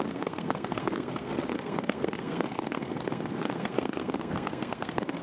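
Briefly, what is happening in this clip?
Fireworks finale: aerial shells bursting in a continuous barrage, overlapping bangs and crackles with no pauses between them.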